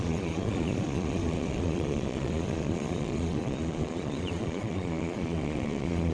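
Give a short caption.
Steady wind rumble buffeting the microphone, with a few faint, short high chirps now and then.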